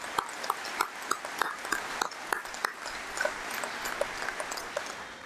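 Crowd applause, with single sharp claps standing out about three times a second. The applause dies away near the end.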